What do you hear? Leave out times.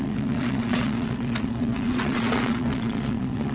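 Black plastic shipping bag rustling and crinkling in short bursts as a cardboard box is worked out of it, with a few cardboard scrapes, over a steady low hum.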